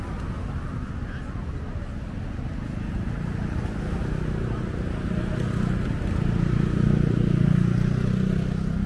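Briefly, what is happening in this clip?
Road traffic with a motor vehicle passing close by.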